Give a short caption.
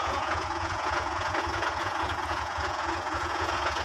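Diesel engine of a Fuso truck idling steadily, with a fast, even low knocking beat.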